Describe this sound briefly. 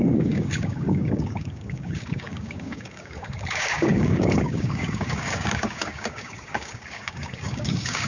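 Water splashing and streaming off a mesh fish trap as it is hauled out of the sea into a small boat.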